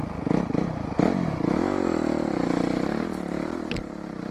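Dirt bike engine, heard from on board, revving up and down as the bike rides a rough trail, with clatter and a couple of sharp knocks, the clearest about four seconds in.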